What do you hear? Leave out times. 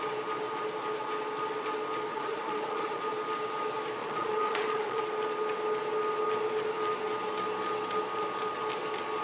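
Life Fitness treadmill running with a steady motor whine while a dog's paws step along the moving belt.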